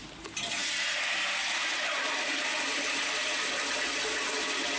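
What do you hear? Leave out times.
Stainless steel toilet flushing.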